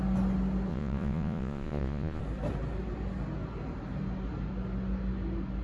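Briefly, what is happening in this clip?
Locomotive-hauled V/Line passenger train pulling away.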